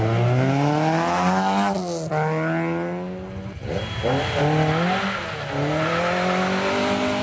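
Rally car engine accelerating hard from the start line, its pitch climbing and then dropping sharply at a gear change about one and a half seconds in. A second rise in engine pitch fills the second half.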